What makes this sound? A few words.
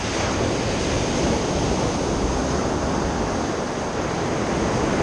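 sea waves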